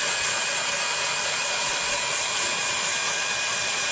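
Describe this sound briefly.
Powered ice auger drilling a hole through thick ice.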